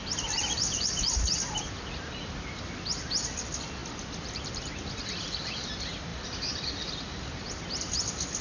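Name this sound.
animal call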